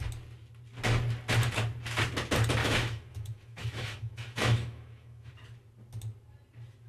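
A handful of dull knocks and clicks, most of them between about one and five seconds in, over a low steady hum.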